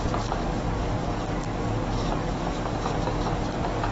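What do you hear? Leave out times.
Light typing on a Mofii wireless keyboard with round typewriter-style keycaps: faint, scattered key clicks.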